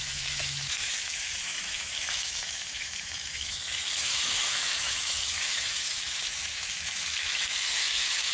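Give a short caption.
Floured muskrat pieces frying in hot oil in a cast iron skillet: a steady sizzle with small pops.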